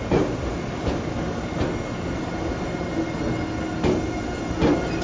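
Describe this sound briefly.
Tobu 100 series Spacia electric train moving past with clicking wheels and brief high wheel squeals.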